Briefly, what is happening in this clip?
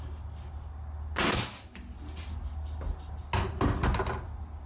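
A nail gun firing nails to join the wooden sides of a box.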